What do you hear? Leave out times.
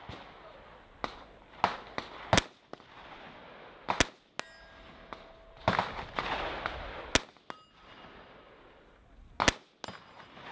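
AR-15 rifles firing from the prone line.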